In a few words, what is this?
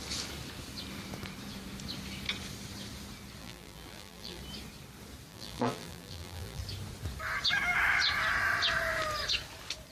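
birds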